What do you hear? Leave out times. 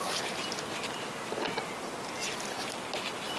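Pliers gripping and twisting the polymer coating on the galvanised wire of a plastic horse-fence rail: a few scattered faint clicks and creaks.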